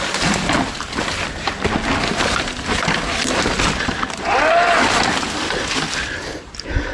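Giant XTC E hardtail electric mountain bike rattling and clattering down a rough, overgrown dirt trail, its tyres crunching over dirt and stones and grass brushing against it. There is a brief squeal about four and a half seconds in.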